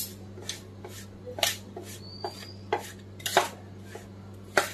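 A spoon clinking and scraping against a metal pan as the karanji filling is mixed: about six separate knocks, one of them leaving a short metallic ring.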